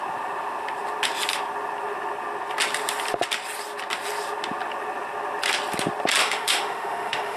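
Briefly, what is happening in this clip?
A cat's claws scratching and crinkling a sheet of paper in short crackly bursts with pauses between them, over a faint steady hum.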